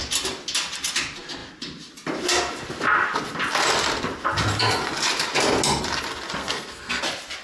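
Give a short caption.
Irregular knocks, clanks and scraping of hand work in a shop.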